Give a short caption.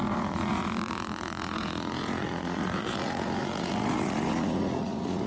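Several racing lawn mowers' small engines running hard together, their pitches repeatedly rising and falling as they accelerate, lift off and pass by.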